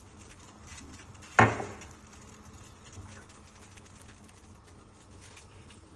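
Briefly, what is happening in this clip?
Kitchenware clinking as spices are emptied into a stainless steel saucepan from a marble mortar and a plate: a run of sharp clinks and taps.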